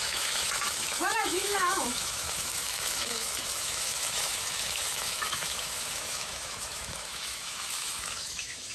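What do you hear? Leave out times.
Vegetables frying in hot oil in an iron wok.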